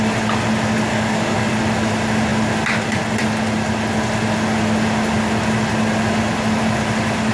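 Steady mechanical hum of a running kitchen appliance over a faint even hiss, with a few sharp clicks about three seconds in.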